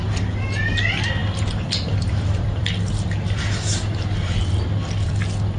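Eating sounds: fingers mixing rice and curry on a metal plate and mouth chewing, with scattered wet clicks and smacks, over a steady low hum. A short high chirp about half a second in.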